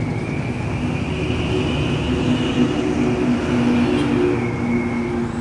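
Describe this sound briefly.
Steady road traffic noise.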